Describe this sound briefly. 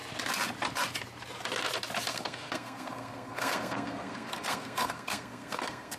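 IBM Model C electric typewriter's motor humming steadily while the machine is handled, with irregular clicks and rattles from the platen and paper mechanism as the typed sheet is taken out and a fresh sheet is fed in.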